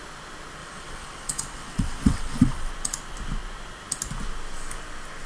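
Computer mouse clicking, several clicks mostly in quick pairs like double-clicks, with a few soft low thuds in between.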